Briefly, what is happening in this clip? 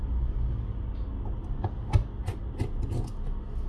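Scattered light clicks and taps of a small Phillips screwdriver and tiny screws as screws are taken out of a phone's internal metal shield and set down on a rubber mat, over a faint steady hum.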